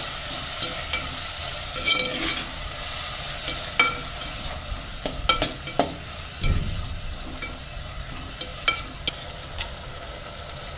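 Chopped onions and tomatoes sizzling in hot oil in a clay pot while a perforated steel spatula stirs them, clinking and scraping against the pot now and then. The sizzle eases a little as it goes.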